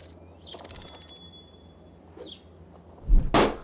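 Rapid, even clockwork ticking from a wind-up gnome's mechanism, in a short run about a second in, then a brief loud burst of noise near the end.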